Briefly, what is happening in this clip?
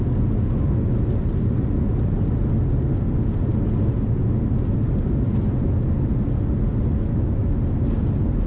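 Cabin-side roar of a Boeing 787-10 landing.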